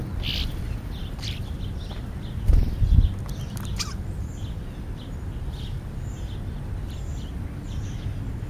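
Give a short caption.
European starlings landing and feeding right beside the microphone: a few brief wing flutters and taps scattered through an outdoor background.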